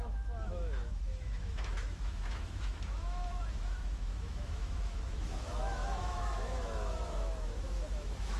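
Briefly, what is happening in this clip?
Staged flash flood: a torrent of water surging down a paved street set, rushing steadily over a deep rumble. Several bursts of people's shouts and exclamations of surprise come and go.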